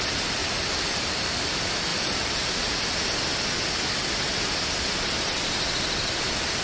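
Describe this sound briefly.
Steady outdoor ambience: an even, unchanging hiss with a thin, high steady tone above it.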